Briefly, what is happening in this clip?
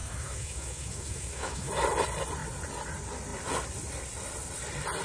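Garden hose spray nozzle hissing steadily as the jet of water spatters onto a fabric yurt window panel.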